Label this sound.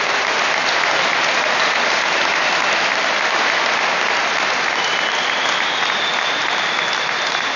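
applause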